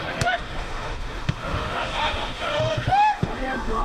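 Footballers' shouts and calls across the pitch, the words unclear, over a steady low rumble. Two sharp knocks come in the first second and a half.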